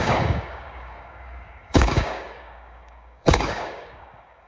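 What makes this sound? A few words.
pistol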